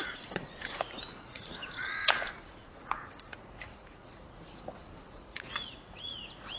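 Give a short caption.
Woodland birds calling.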